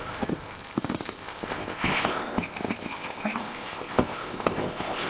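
Water slapping and lapping against a plastic fishing kayak's hull, with irregular knocks from handling gear on board. About a second in there is a brief run of fast, even clicking from the fishing reel as the hooked catch takes line.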